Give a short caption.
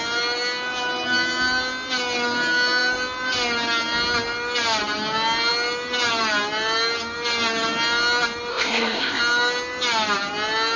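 Electric power-tool motor cutting wood, its pitch dropping each time it bites and climbing back as the load eases.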